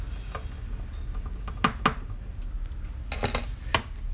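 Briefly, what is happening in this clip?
A few sharp clicks and clinks of handling as a Dell Inspiron laptop's bottom cover is worked on and pressed down onto the chassis.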